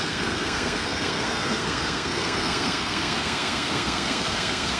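Monsoon floodwater rushing steadily across a flooded desert-wash road crossing, with a faint steady hum underneath.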